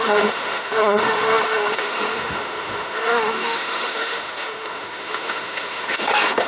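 Honeybees buzzing at the hive entrance, a wavering hum that swells briefly about a second in as a bee passes close. Near the end comes a short metallic clatter as the toothed metal entrance strip is handled.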